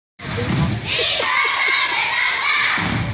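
Young cheerleaders shouting a cheer together, starting about a second in, over heavy thumps of stomping on the wooden gym floor and the noise of the crowd.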